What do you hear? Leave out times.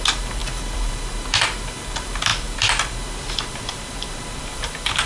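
Computer keyboard keys pressed in scattered, irregular clicks, faint, with a low steady hum under them.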